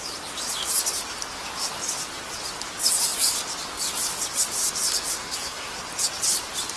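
Rain: a steady hiss with many irregular, high-pitched ticks of drops.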